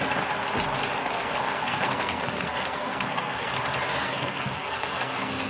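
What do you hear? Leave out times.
Model train running along the layout's track: the steady whirr of its small electric motor and gears, with light clicking of the wheels over the rail joints.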